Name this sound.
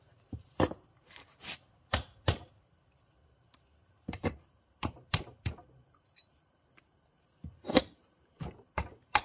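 hammer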